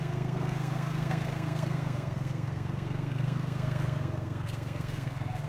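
Motorbike engine running steadily under load, heard from the pillion seat, with a fast even pulse in its note. It dips slightly in level near the end.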